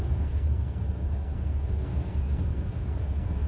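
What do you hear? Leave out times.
Detroit Diesel Series 50 EGR inline four-cylinder engine of a 2001 Orion V bus running steadily under way, heard from inside the cabin as a steady low rumble with road noise.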